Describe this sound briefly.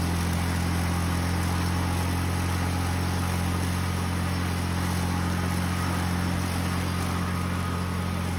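Farm tractor engine running steadily under load, with a low, even note, as it drives a tractor-mounted mower cutting strawberry plants.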